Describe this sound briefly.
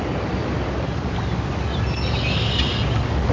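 Steady rushing of fast river water flowing past a drift boat, mixed with wind on the microphone.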